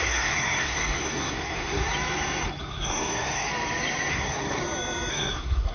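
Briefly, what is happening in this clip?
Electric drive of a Traxxas TRX-4 Sport RC crawler (Holmes Hobbies Revolver brushed motor on a Castle Sidewinder 4 ESC) whining, its pitch rising and falling with the throttle as the truck crawls. The sound breaks off abruptly a few times.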